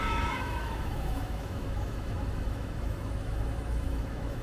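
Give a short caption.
Street traffic: a steady rumble of passing vehicles.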